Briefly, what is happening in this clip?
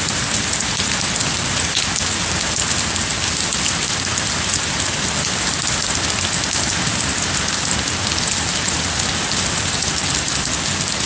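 Steady rain: a constant hiss with many sharp ticks of individual drops landing close by.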